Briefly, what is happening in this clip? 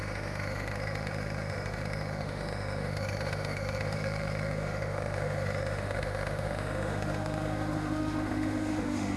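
Ford Major tractor's four-cylinder diesel engine running steadily and growing gradually louder.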